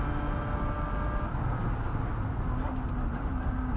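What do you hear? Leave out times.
Lotus Exige Cup PB-R race car engine heard from inside the cockpit, accelerating hard and shifting up several times.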